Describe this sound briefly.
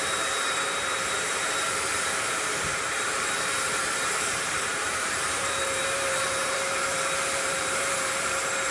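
HVLP paint sprayer's turbine blower running steadily with a constant whine, pushing air down the hose to the spray gun while it sprays Plasti Dip.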